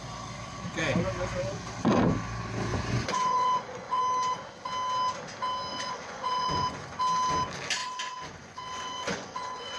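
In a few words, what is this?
scissor lift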